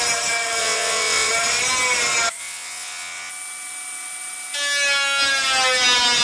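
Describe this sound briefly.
Handheld electric power tool trimming a plywood engine bed.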